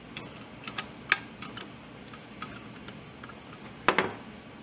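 Irregular sharp metallic clicks of a hand ratchet wrench working the 6 mm connecting-rod cap bolts on a Honda GCV160 engine, with a louder clatter of metal about four seconds in.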